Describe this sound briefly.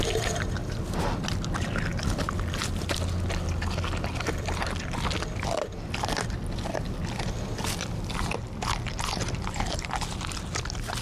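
Australian Kelpie chewing and crunching raw meat and bone right at the microphone: wet chewing with irregular sharp cracks.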